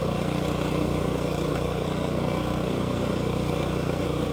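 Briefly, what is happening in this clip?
Small gasoline engine of a portable bandsaw sawmill running steadily at an even speed.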